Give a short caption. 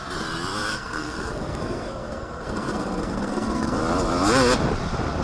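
Dirt bike engine ridden on a motocross track, revving up and easing off again and again, its pitch climbing in several rising sweeps, with wind rushing over the helmet-mounted microphone.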